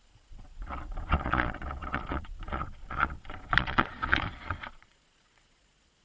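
Muffled underwater sloshing and knocking, heard through a GoPro's waterproof housing as the wire crab trap holding it is jostled, with repeated knocks over deep water rumble; it starts about half a second in and stops abruptly about five seconds in.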